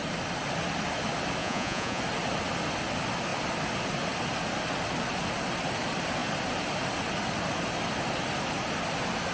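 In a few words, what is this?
weir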